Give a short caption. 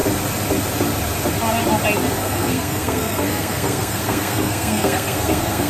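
Kikiam frying in hot oil in a pan, with a steady sizzle and fine crackle over a low steady hum.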